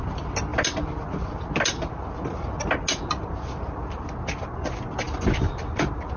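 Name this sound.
metal clicks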